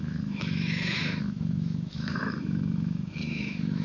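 A cat purring, a low steady rumble that rises and falls with each breath.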